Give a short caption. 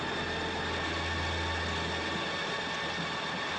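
Train running: a loud, steady mechanical rumble and clatter over a continuous low hum.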